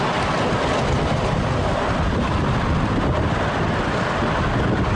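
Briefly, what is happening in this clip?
Ride-on miniature railway train running along its track, a steady rumble of the wheels on the rails.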